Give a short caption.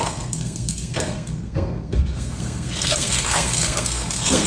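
A dog moving about while its leash and harness are handled.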